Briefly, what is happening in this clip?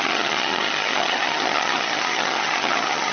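Train noise: a steady, loud hiss with little low rumble.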